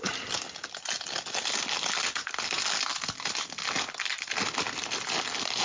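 Clear plastic wrapper of a Panini Absolute football card pack crinkling as it is worked off the stack of cards, a dense crackle that starts about a third of half a second in.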